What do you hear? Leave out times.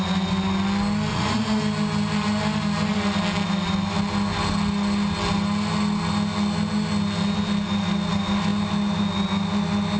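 Gaui 500X electric quadcopter's motors and propellers buzzing in flight, loud and close as heard from its onboard camera, the pitch wavering as it manoeuvres.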